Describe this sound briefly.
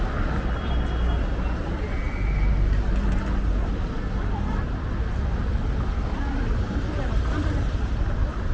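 Busy street ambience: cars and taxis running past on a cobbled street, mixed with passers-by talking.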